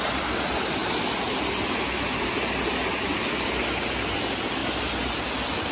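Mountain stream running over rocks: a steady, even rush of water, broken off abruptly at the very end.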